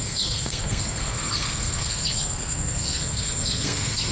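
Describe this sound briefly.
Outdoor garden ambience: a steady high-pitched insect drone, with short bird chirps scattered throughout over a low background rumble.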